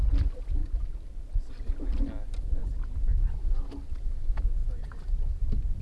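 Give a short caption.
A steady, fluctuating low rumble of wind and water against a small aluminium fishing boat drifting at sea, with faint scattered knocks and rattles on board.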